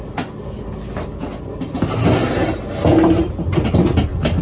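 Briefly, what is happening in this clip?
Handling noises as a ceiling fan's motor housing is gripped and moved by hand.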